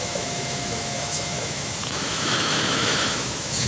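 Steady background hiss of a quiet studio room, with a soft breath-like rush of noise a little past halfway; speech begins right at the end.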